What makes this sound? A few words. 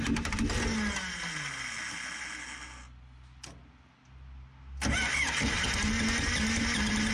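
engine cranking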